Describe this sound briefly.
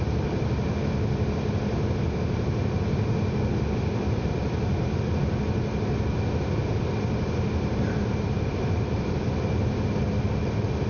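Cummins ISL9 straight-six diesel engine of a 2011 NABI 40-SFW transit bus, heard from on board, running steadily with a thin steady high whine above the engine note.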